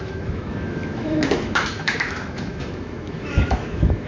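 A few sharp taps and clicks about one and a half seconds in, then a brief high baby vocal sound near the end.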